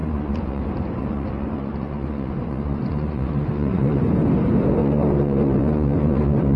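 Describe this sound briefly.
Automatic car wash machinery running over the truck, heard from inside the cab.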